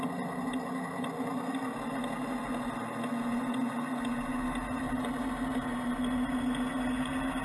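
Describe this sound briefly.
Radio-controlled Freightliner Cascadia semi-truck with trailer driving slowly, with a steady engine-like drone.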